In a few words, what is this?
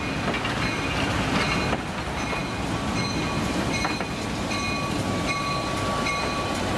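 train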